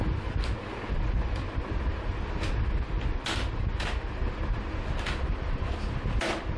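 Steady low rumble with scattered sharp knocks and clacks, about seven of them, the loudest about three and six seconds in, as a toddler handles and bangs household objects.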